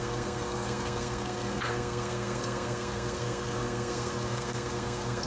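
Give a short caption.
Hot oil bubbling steadily in a deep fryer as zucchini fries cook, over a steady low hum.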